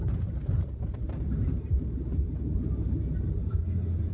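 Car driving on a rain-wet road: a steady low rumble of engine and tyres with a hiss of spray, and a few short clicks in the first second and a half.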